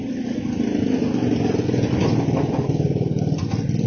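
A small motorcycle engine running close by, growing louder about half a second in. A few light clicks on top, from foam takeaway boxes being handled.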